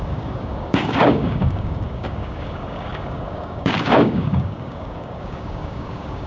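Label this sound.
shotgun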